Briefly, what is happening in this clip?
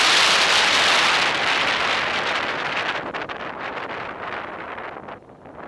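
Wind buffeting the microphone of a camera on a moving open vehicle.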